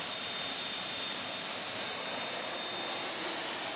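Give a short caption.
Home-built jet engine running flat out on a test rig.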